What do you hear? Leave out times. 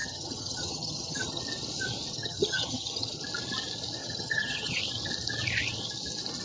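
Small creek trickling and splashing over a low step of rocks into a shallow pool, steady throughout. The sound has a warbling interference running through it.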